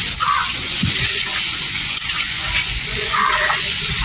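Finely chopped ginger frying in hot sunflower oil in a nonstick kadai: a steady sizzle, with a wooden spatula stirring and a light knock about a second in.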